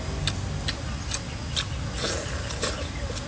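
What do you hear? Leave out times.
Close-miked eating of roast duck: irregular wet clicks and lip smacks from chewing, with soft tearing as meat is pulled from the leg.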